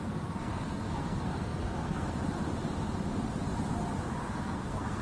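Low, steady rumble of a Ro-Ro passenger ferry's engines as it comes into harbour.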